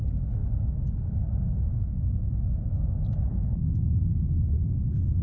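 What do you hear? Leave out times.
Wind buffeting the camera's microphone: a loud, steady low rumble with no clear pitch.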